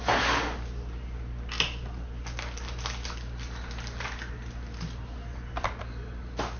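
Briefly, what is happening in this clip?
Trading-card pack wrappers being torn open and crinkled, with cards being handled, in irregular bursts of crinkling all through. A steady low hum runs underneath.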